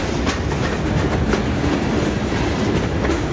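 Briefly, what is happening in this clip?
Freight cars of a CSX freight train (covered hoppers and boxcars) rolling steadily past at close range, wheels clicking over rail joints in a continuous clickety-clack.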